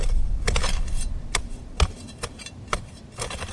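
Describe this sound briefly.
Azada trenching hoe chopping repeatedly into hard clay at the bottom of a narrow trench.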